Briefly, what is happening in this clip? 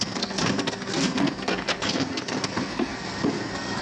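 Faun Variopress rear-loader garbage truck running with a steady machine hum, over repeated knocks and clatters as waste bins are emptied into it.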